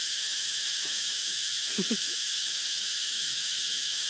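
A steady hiss, with two short faint sounds close together about two seconds in.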